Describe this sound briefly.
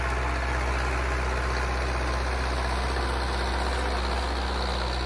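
Zetor 6211 tractor's diesel engine running steadily under load while pulling a mounted plough through the soil.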